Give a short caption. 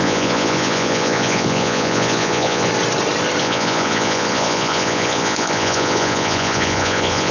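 Steady rush of water pouring into a koi pond.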